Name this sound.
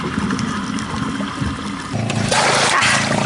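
water splash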